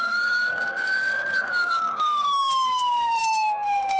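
Fire engine siren wailing loud and close. Its tone climbs slowly for about a second and a half, glides slowly down for about three seconds, then snaps sharply back up near the end to start the next cycle.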